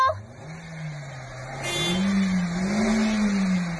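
Small hatchback's engine revving up and down, climbing twice to its highest pitch about three seconds in, as its driven wheels spin in snow: the car is stuck on a snowbank.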